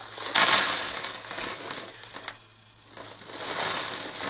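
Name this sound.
coins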